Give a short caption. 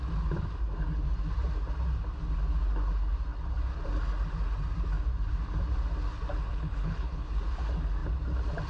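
Steady rush of wind buffeting the microphone and water washing along the hull of a sailboat under way.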